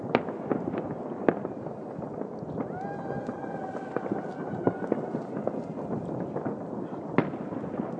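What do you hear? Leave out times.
Many distant New Year's fireworks and firecrackers going off at once: a continuous crackle with frequent sharper bangs standing out.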